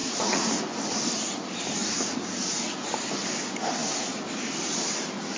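Chalkboard duster rubbing across a chalkboard, erasing chalk writing in repeated back-and-forth strokes, about two a second.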